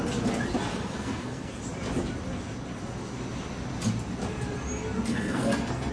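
Cabin noise inside a Tatra T4R tram creeping slowly along the track: a steady low rumble and rattle, with a few sharp clicks and knocks, the loudest a little past three and a half seconds in.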